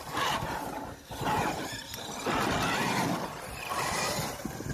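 Traxxas X-Maxx electric RC monster truck driven in bursts over dirt. Its motor and tyres surge three times, the longest and loudest about halfway through, with wind buffeting the microphone.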